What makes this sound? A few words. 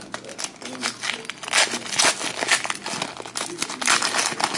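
plastic wrapper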